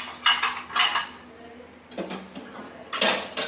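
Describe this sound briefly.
Dishes and cutlery clinking and clattering as they are handled: an irregular run of short, sharp knocks and rattles.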